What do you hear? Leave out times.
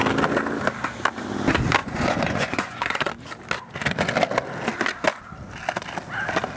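Skateboards rolling on wet pavement, the wheels running with a steady gritty noise, broken by repeated sharp clacks of boards popping and landing during flatground tricks.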